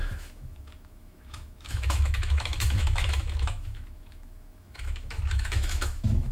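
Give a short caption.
Typing on a computer keyboard: a run of keystroke clicks as a short name is entered, with dull low thuds under the keystrokes.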